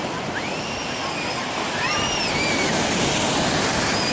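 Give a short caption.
Ocean surf breaking on a sandy beach: a soft wash of foam.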